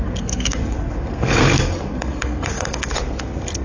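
Small cast amulets being handled: a short rustle about one and a half seconds in, then a quick run of sharp clicks of hard pieces knocking together.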